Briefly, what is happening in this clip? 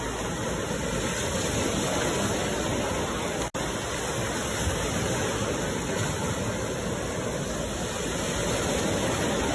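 Ocean surf washing in.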